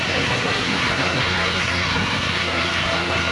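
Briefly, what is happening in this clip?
Harley-Davidson Pan America Special motorcycle's V-twin engine running at a steady cruise on a gravel road, under a constant rush of tyre and wind noise.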